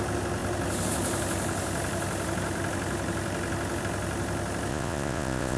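Tractor-driven Ajmer paddy thresher running steadily with rice sheaves being fed in: an even engine drone with the threshing drum's hum.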